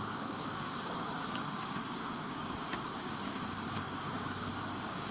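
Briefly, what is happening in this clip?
Single-burner propane camp stove burning under a tin with a steady, even hiss.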